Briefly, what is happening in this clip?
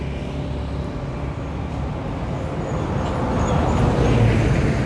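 Road traffic.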